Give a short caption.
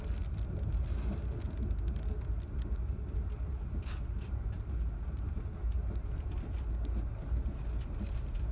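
Steady low rumble of a moving Amtrak passenger train, heard from inside the carriage, with a few faint clicks.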